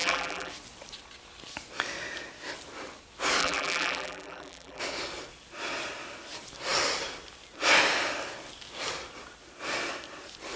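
A woman breathing hard from exercise exertion: short, breathy exhalations repeating about every second or two.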